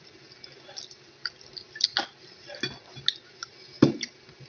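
Close-up chewing and small clicks of a metal fork against a plate, with one louder knock about three and a half seconds in.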